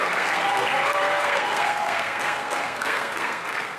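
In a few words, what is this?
audience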